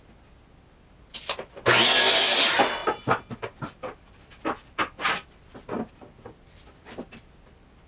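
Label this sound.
miter saw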